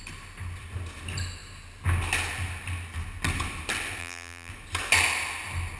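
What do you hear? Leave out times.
Squash rally.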